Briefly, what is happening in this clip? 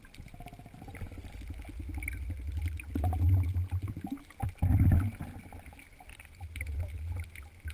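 Muffled underwater water sounds picked up by a submerged camera: gurgling and sloshing with several sharp knocks.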